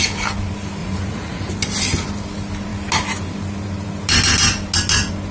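Metal spoon clinking and scraping against a metal pressure-cooker pot while stirring leeks: a few separate knocks, then a quick cluster of them about four seconds in.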